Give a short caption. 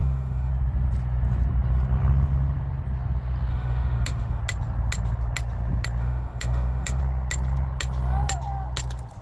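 Steady low mechanical drone.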